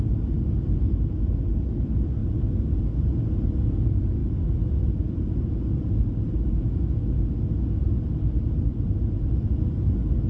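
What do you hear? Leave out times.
Steady low rumble inside the cabin of a Boeing 737-700 on final approach, from its CFM56-7B turbofan engines and air rushing past the fuselage, heard from a window seat over the wing.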